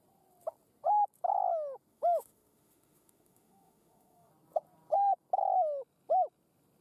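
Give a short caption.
Spotted dove singing, used as a decoy to lure wild doves.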